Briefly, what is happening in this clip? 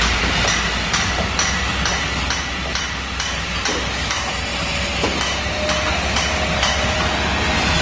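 New Holland CX combine harvester running under load while threshing maize with an eight-row Geringhoff corn header.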